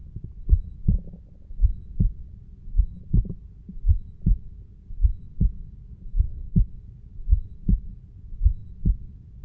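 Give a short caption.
Heartbeat recorded up close.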